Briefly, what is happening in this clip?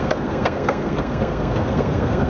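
Carriages of the 15-inch-gauge Romney, Hythe & Dymchurch Railway running over the track, a steady rumble with irregular sharp clacks as the wheels cross rail joints and pointwork.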